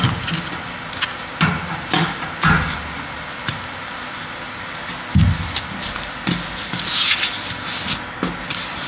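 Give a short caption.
Laminate floor boards being handled and fitted around heating pipes: scattered knocks and clicks of the boards.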